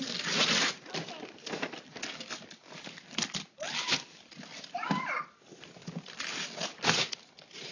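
Wrapping paper being torn and crumpled off a gift box in a series of quick rips.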